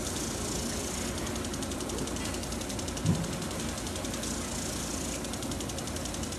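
Aquamate 1/2-inch full-circle sprinkler running, its drive ticking rapidly and evenly, with the hiss of water spray swelling as the jet sweeps past, twice. One soft low thump about three seconds in.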